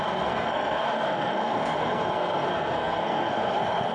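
Radio-controlled model Scania heavy-haul truck driving slowly with a loaded low-loader. Its drive gives a steady mechanical whine that does not let up.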